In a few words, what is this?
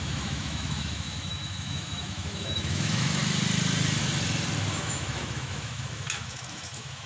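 vehicle engine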